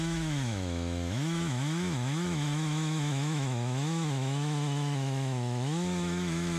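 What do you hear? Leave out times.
Stihl MS 460 two-stroke chainsaw cutting into a tree trunk near full throttle, its engine note sagging and recovering as the chain bites into the wood.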